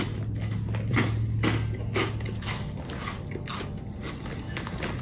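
Someone chewing a mouthful of Smartfood popcorn and Cap'n Crunch's Crunch Berries cereal pieces, with short crisp crunches coming irregularly, roughly twice a second.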